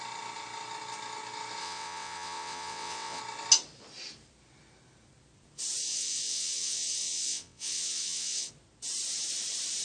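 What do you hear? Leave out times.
Airbrush hissing in short bursts, on and off with the trigger.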